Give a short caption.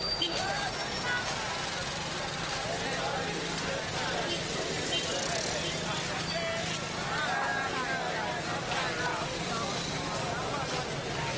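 A marching crowd with many voices talking and calling out at once, none clearly heard. A steady low motor hum runs underneath.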